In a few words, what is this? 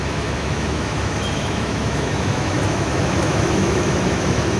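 traffic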